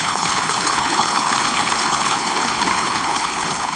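Audience applauding: a steady, even wash of clapping.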